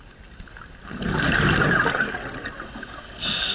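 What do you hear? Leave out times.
Scuba diver breathing through a regulator underwater.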